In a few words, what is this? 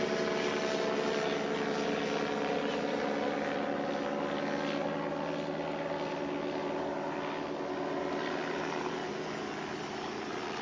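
aircraft engine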